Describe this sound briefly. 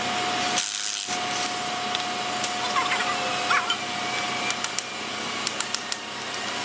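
Steady workshop machine noise with a constant whine.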